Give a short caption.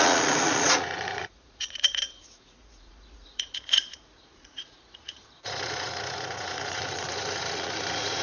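Benchtop drill press cutting aluminium.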